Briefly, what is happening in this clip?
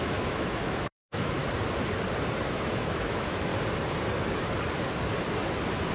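A rushing mountain stream cascading over boulders in a small waterfall, a steady, even rush of water.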